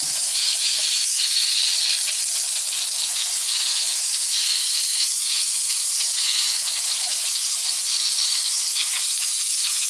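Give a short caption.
Water jet from a garden-hose sweeper nozzle spraying onto a brick wall: a steady hiss.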